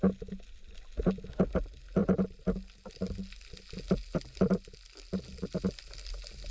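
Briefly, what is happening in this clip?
Muffled underwater sound picked up by a camera in a waterproof housing. Water rushes and there are dense, irregular knocks and rumbles as a spearfisher moves and handles a wooden speargun and a speared gilthead sea bream, with a low hum that comes and goes.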